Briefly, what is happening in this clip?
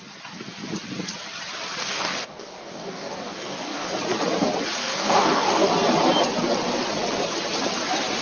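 Heavy rain falling steadily.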